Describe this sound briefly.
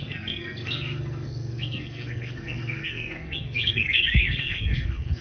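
Caged red-whiskered bulbul singing: bursts of quick chirpy warbles, repeated again and again.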